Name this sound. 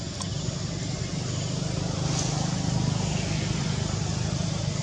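vehicle engine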